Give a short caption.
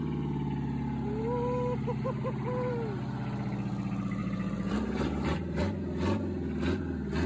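1972 GMC Astro cab-over truck's V8 diesel engine running just after being started on a booster box, revved up and down with rough, sharp knocks.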